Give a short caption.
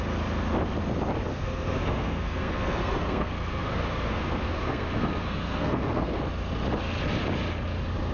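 CFMOTO G3 1000 engine running under way, its pitch shifting with the throttle, under heavy wind noise on the microphone.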